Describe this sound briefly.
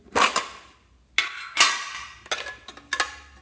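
A small metal tin and the plastic trinkets inside it being handled: bursts of clattering and clicking as the lid opens and the pieces knock and scrape against the tin.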